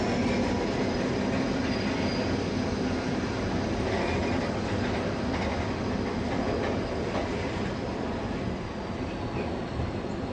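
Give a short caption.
Freight train passing: the 81 class diesel locomotive's two-stroke V16 engine fades away as it pulls off, leaving the steady rolling rumble of loaded container wagons. A thin high squeal runs over it and slowly drifts lower in pitch.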